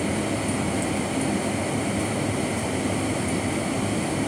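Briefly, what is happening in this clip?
Steady outdoor city background noise.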